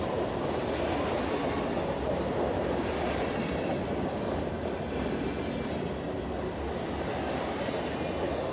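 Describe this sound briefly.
Freight train of covered hopper cars rolling past at close range: steady rumble and clatter of steel wheels on the rails. A couple of brief, faint wheel squeals.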